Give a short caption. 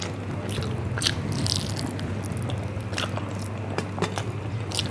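A person eating rice and curry close to the microphone: wet chewing and mouth clicks, irregular throughout, over a steady low hum.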